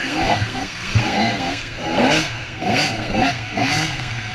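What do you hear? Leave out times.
Off-road dirt bike engine revving hard and dropping back over and over.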